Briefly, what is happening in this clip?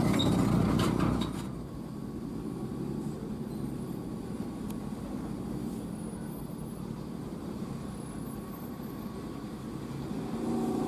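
Diesel engine of a Hino dump truck running under load on a dirt track, loud and steady.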